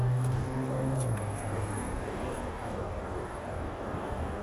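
Street traffic noise: a motor vehicle's low engine hum that drops away a little over a second in, over steady road noise.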